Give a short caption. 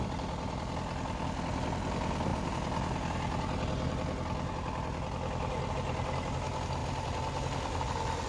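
Massey Ferguson 35 tractor's diesel engine running steadily at a low, even speed.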